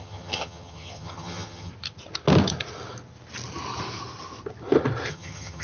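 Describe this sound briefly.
Cordless drill driving threaded fasteners through metal sidewall flashing into the wall: two short runs of the motor.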